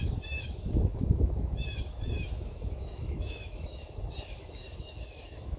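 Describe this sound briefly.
Backyard songbirds calling: many short chirps repeated throughout.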